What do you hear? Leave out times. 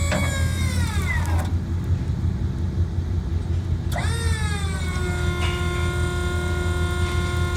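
Hydraulic pump motor of a squeeze bale bed whining as the arms clamp and lift a round hay bale, over a steady low hum.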